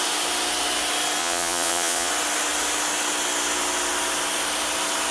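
Rock & Rocker 3000 PSI electric pressure washer running under load while spraying through a 15-degree tip: a steady motor hum with a constant whine over the hiss of the water jet striking a garage door.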